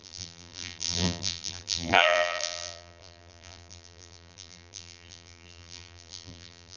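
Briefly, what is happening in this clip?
An adult dog and two puppies play-fighting on a wooden floor: claws clicking and scrabbling, with puppy yips.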